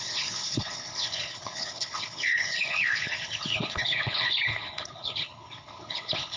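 Birds chirping in short bursts over a steady high hiss, with a few sharp clicks, the loudest about four seconds in.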